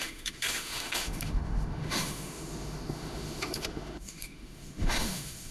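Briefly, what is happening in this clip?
Footsteps pushing through brush and tall grass, with small clicks and clinks from handheld fishing tackle.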